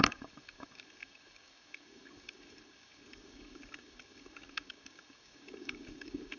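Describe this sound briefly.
Underwater ambience picked up beneath the sea surface.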